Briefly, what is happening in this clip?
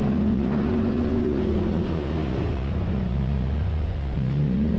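Polaris RZR side-by-side's engine pulling steadily at mid-to-high revs, heard from the cab. The revs dip briefly about half a dozen times as the throttle is eased off and come back up as it is reapplied.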